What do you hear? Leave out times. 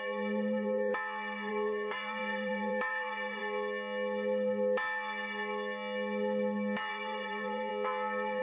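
Church bell swinging in full peal, heard from inside the belfry.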